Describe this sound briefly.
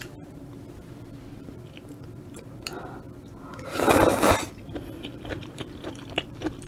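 Close-miked eating of spicy stir-fried squid and udon noodles.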